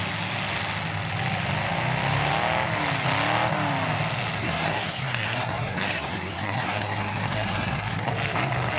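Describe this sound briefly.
Engines of several demolition derby cars running at once, revving up and down as the cars push around the dirt arena.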